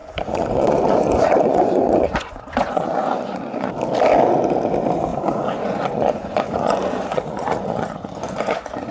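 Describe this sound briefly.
Skateboard wheels rolling on an asphalt alley in several long runs, broken by sharp clacks of the board striking the ground.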